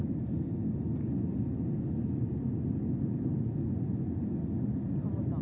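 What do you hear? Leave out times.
Jet airliner cabin noise in flight: a steady, loud, deep rumble of engines and airflow heard from a window seat.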